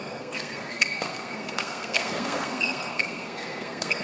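Badminton rally: a shuttlecock struck back and forth by rackets, several sharp hits with the loudest about a second in, mixed with short high squeaks of court shoes on the mat and the murmur of a large hall.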